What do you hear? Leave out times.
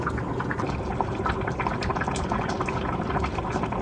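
A cooking pot bubbling at a boil.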